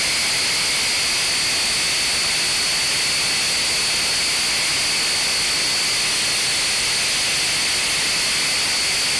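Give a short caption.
Blade 180QX micro quadcopter's motors and propellers running steadily, heard through its own onboard camera as a loud, high-pitched whine over a hiss.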